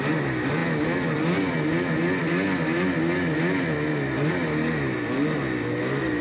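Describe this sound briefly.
Snowmobile engine revving up and down again and again as the sled works through deep powder.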